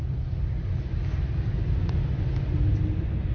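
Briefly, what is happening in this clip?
Heavy rain drumming on a car's windshield and roof, heard inside the cabin. It is a steady hiss full of sharp drop ticks over the low rumble of the moving car.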